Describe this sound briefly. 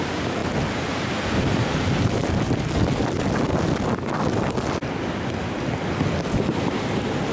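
Typhoon wind and driving rain.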